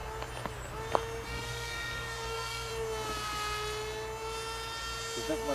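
Brushless electric motor and propeller of a radio-controlled motor glider running steadily: a high whine that wanders slightly in pitch, over low wind rumble. A few clicks come in the first second, and a short voice sounds near the end.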